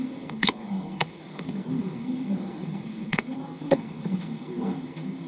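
Computer mouse and keyboard clicks: two pairs of sharp clicks, the two clicks in each pair about half a second apart, over faint room noise.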